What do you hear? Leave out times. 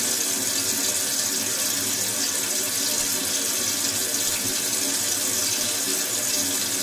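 Kitchen sink tap running, a steady, unbroken stream of water splashing into the sink basin.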